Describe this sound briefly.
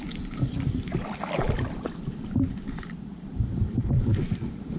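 Wading through a shallow creek: irregular sloshing steps and knocks in the water.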